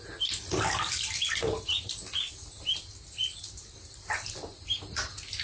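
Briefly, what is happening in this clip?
Pekin and runner ducklings peeping in short high calls as they paddle in shallow bathwater, with light splashing.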